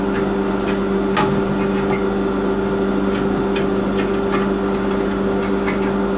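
Small irregular clicks and ticks from the leveling knobs under a MakerBot Replicator 2's build platform being turned by hand, with one sharper click about a second in. A steady low hum runs underneath.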